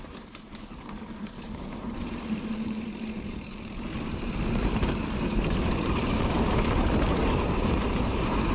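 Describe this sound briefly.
Mountain bike rolling fast down a dirt singletrack: a loud, steady rushing rumble of wind on the camera microphone and tyres on dirt.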